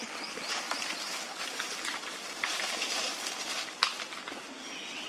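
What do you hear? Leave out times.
Dry leaf litter rustling and crackling as macaques shift about on the forest floor.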